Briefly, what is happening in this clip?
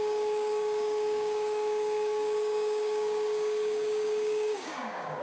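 Vacuum pump motor of a Ranar XPO-2331 LED vacuum-top exposure unit running during an exposure cycle, holding the blanket down on the screen: a steady hum over an airy noise.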